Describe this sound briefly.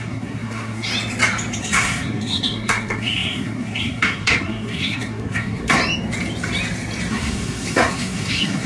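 Many caged canaries giving short high chirps and calls over a steady low electrical hum, with a handful of sharp clicks and clatters scattered through.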